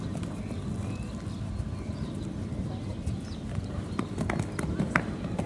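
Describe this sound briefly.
Horse cantering on sand footing, its hoofbeats dull and muffled.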